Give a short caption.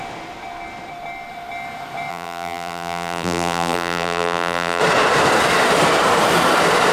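Japanese level-crossing warning bell ringing in a steady, rapid pulse.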